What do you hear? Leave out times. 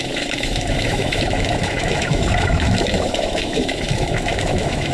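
Scuba diver breathing through a regulator underwater: a steady noisy bubbling and hiss.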